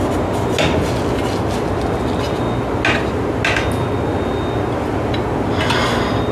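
Metal slotted spatula clicking and scraping against a glass baking dish as slices of set besan halwa are prised out: four sharp clicks in the first half, then a soft scrape near the end.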